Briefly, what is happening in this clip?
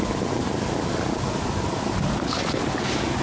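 Ragdoll kitten purring steadily while being stroked, close to the microphone.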